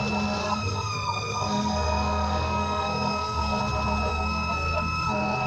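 Fire engine's siren sounding while the truck drives: a pitched call that keeps dipping and rising quickly in pitch, over a steady high tone and the low rumble of the truck's engine.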